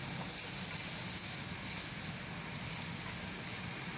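Food sizzling in a hot sauté pan as it is stirred, a steady hiss over a low hum, with one sharp knock near the end.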